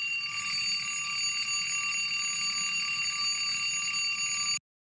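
Twin-bell alarm clock ringing loudly and without a break, then cutting off suddenly about four and a half seconds in.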